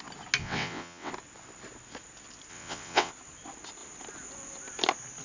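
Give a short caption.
Steady high-pitched drone of summer insects, with scattered sharp clicks and knocks.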